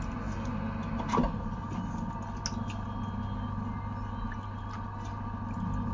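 Potter's wheel spinning with a steady hum while wet hands squelch and slide on a clay pot being thrown. There is a brief loud swish about one and a half seconds in and a sharp click near three seconds.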